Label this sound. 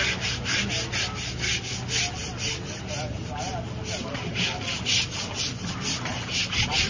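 scrubbing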